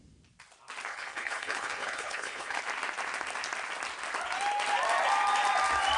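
Audience applauding: the clapping starts about half a second in and grows louder, and voices whoop and cheer over it near the end.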